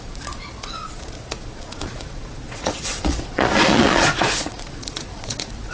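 Plastic piping bag of whipped cream crinkling and rustling as it is handled and squeezed, loudest for about a second a little past the middle, with faint light clicks around it.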